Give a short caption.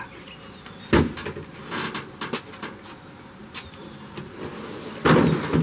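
Knocks and thumps from a pickup's tailgate and the wooden box in its bed being handled.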